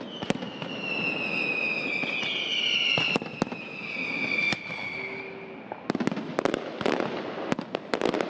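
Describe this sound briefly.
Aerial fireworks display: shells bursting in clusters of sharp bangs and crackle.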